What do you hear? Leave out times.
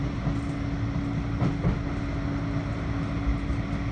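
Bombardier Flexity 2 tram running along the track, heard from inside the car.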